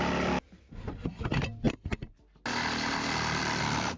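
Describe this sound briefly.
Jigsaw cutting notches into 3x2 CLS softwood timber. It runs in several long bursts with short stops between them, and a few knocks sound in the first stop.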